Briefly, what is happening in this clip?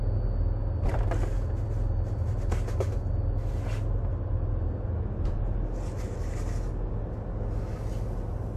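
Steady low drone of a ship's engines and machinery.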